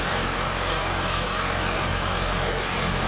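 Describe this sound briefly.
Branson 5025C tractor's diesel engine running steadily, driving the hydraulics of the forestry trailer's crane as it loads logs. A few brief sharp knocks come from the logs in the grapple.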